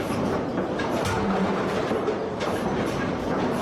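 Air hammer hot-forging a red-hot steel flange ring, striking down on a flat hand-held tool laid on the ring: a few heavy metallic blows over the hammer's steady mechanical rumble.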